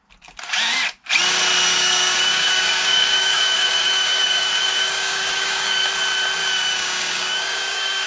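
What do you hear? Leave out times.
Cordless drill run briefly.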